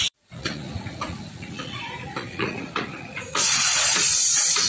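Aerosol chain cleaner sprayed through a straw onto a dry motorcycle drive chain: a steady hiss that starts a little past halfway, after a few faint clicks.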